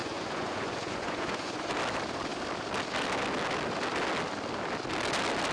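Sikorsky MH-53 Pave Low heavy helicopter flying low overhead: loud, rapid rotor chop over the noise of its twin turboshaft engines, with rotor downwash buffeting the microphone.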